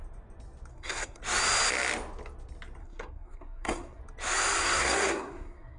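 Ryobi 18V ONE+ cordless drill/driver running in two short bursts, about one and a half seconds in and again near the middle, driving the screws that mount an AC contactor. Short sharp clicks come just before each burst.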